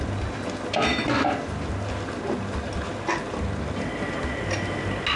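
Metal kitchen utensils clinking against a stainless steel soup pot: two sharp clatters about half a second in, a light clink midway and another cluster near the end, over a low steady hum.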